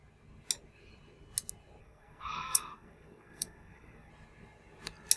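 Several faint, sharp clicks of a computer mouse, spaced irregularly, some close together in pairs, with a soft short breathy noise about two and a half seconds in.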